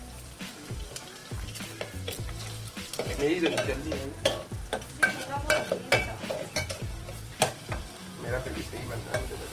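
Chicken pieces with tikka masala frying and sizzling in oil in a steel pot, stirred by a metal spoon that scrapes and clicks against the pot again and again.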